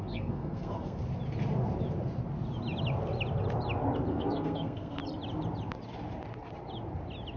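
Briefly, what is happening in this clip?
Young chicks peeping: many short, high, falling peeps in clusters, over a low steady background rumble.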